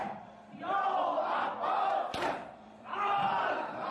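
A crowd of men chanting a mourning lament together in short repeated phrases, with two sharp slaps of sineh-zani chest-beating: one at the start and one about two and a half seconds in.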